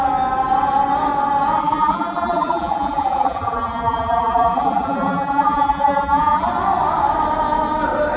Istanbul - Istambul, mosqué bleue. Appel à la prière 10 mai 2007